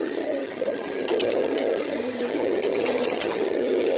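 Domestic pigeons in a loft cooing continuously, several low warbling coos overlapping. A few short, sharp clicks come through from about a second in.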